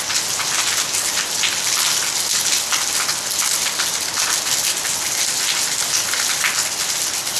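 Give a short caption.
Heavy rain falling on a corrugated metal roof: a steady, dense hiss made of countless fine drop ticks, unbroken throughout.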